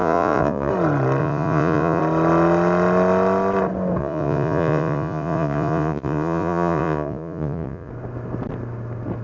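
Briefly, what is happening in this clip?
Fiat 500 Turbo's exhaust heard close at the tailpipe.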